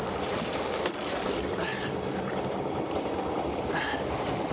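A steady low rumble from a small boat at sea: the outboard motor running slowly, with water washing against the hull.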